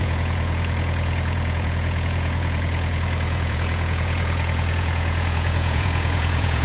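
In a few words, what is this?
mower engine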